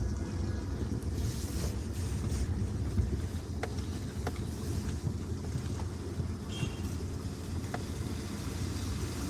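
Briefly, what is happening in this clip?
Steady low rumble of a car's engine and tyres on a snowy road, heard inside the cabin.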